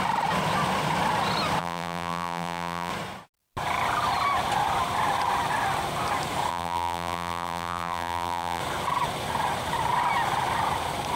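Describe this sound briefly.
A flock of sandhill cranes calling in flight, many overlapping calls at once.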